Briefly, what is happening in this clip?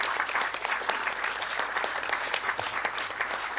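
Audience applauding.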